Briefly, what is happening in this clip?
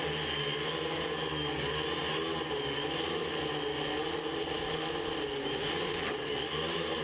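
Multirotor quadcopter's motors and propellers running with a steady buzzing hum, close to the camera. The pitch wavers slightly as the motor speeds shift.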